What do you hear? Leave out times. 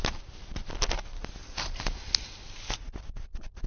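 Clothes on hangers being handled close to the microphone: a run of scratchy rustles and clicks.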